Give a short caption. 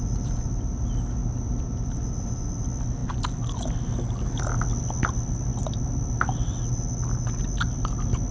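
Steady high-pitched insect drone over a low background rumble.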